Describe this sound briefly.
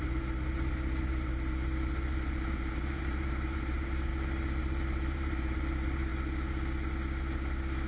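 Single-engine Cessna's engine and propeller droning steadily, heard inside the cabin.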